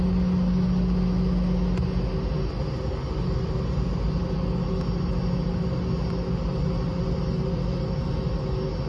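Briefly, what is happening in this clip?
Cabin noise of a Boeing 717-200 taxiing: a steady rumble from its two rear-mounted Rolls-Royce BR715 turbofans at low taxi power.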